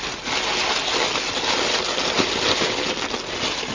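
Black tissue paper rustling and crinkling as hands dig through it in a cardboard box.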